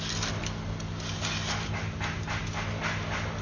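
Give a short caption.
Metal wire hangers clicking and scraping along a metal clothes rail as hanging lengths of fabric are pushed along it.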